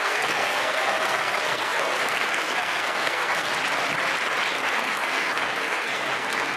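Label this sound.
applause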